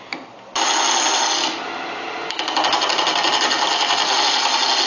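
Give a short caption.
A few sharp wooden knocks as glued-up segmented rings are handled.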